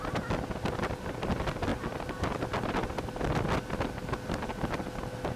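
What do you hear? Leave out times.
Motorboat running at speed, its engine giving a steady hum under the rush of the wake and heavy wind buffeting on the microphone.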